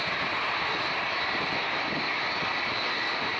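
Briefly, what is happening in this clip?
Boeing 737-700's CFM56-7B jet engines running loud as the airliner touches down and rolls out along the runway, a steady high whine over the jet noise.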